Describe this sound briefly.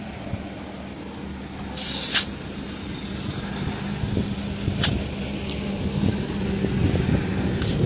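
Motorcycle tubeless tyre being inflated from a compressed-air hose at the valve.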